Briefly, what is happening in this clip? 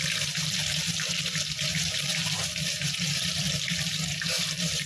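Marinated chicken pieces sizzling as they are lightly pre-fried in oil in a pan: a steady hiss with many small crackles and a low hum underneath.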